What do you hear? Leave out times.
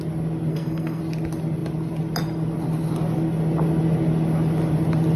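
A steady low electrical hum, like a kitchen appliance running, with a few faint light clicks and taps as groceries on the counter are handled.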